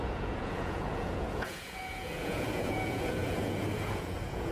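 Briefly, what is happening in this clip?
Running noise of a Keikyu 1500 series electric commuter train, heard from inside the passenger car: a steady rumble of wheels on the rails.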